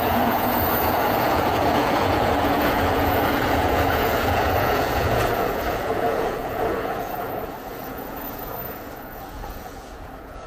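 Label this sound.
train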